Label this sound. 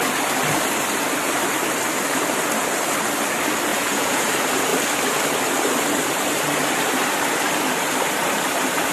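rushing noise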